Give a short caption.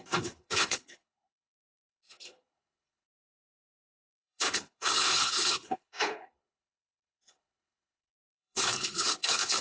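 Welder's arc crackling in separate short bursts on steel.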